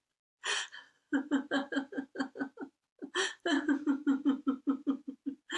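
A woman laughing in runs of quick, even 'ha-ha' pulses, about five a second, each run set off by a sharp, audible inhale: deliberate laughter-yoga laughing.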